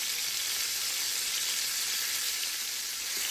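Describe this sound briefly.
Chicken drumsticks sizzling steadily in hot oil in a frying pan as they brown.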